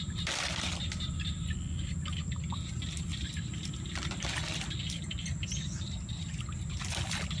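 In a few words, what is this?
water splashing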